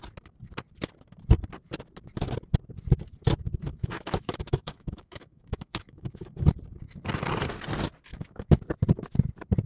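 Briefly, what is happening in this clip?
Cylindrical LiFePO4 battery cells and plastic cell-holder brackets being handled on a table: a dense, irregular run of clicks and knocks as cells are pushed into the holders and set down.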